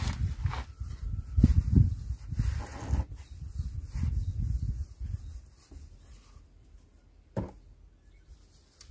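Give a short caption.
A paper cloth wet with cleaner rubbing and wiping over a car's painted tailgate, in uneven strokes, while low rumbles come and go.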